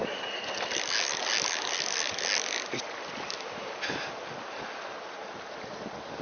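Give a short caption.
Spinning reel being cranked to retrieve line.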